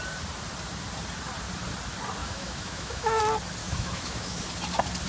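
A single short, pitched chicken call, about half a second long, about three seconds in, over faint outdoor background. A faint chirp comes earlier, and a brief tap comes near the end.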